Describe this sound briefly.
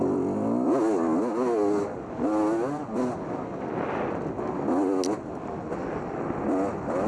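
Off-road motorcycle engine revving up and down continuously, as the throttle is worked through a trail section, with a few sharp knocks.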